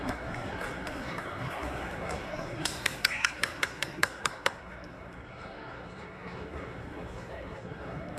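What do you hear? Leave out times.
Table tennis ball bouncing.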